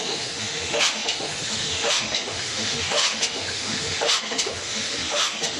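Open-die cold-heading screw-making machine running, a steady mechanical clatter with a sharp knock about once a second.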